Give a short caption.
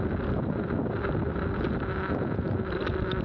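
Wind rushing over a vehicle-mounted action camera's microphone, mixed with road and engine noise from driving on a wet road, with many small taps and knocks throughout.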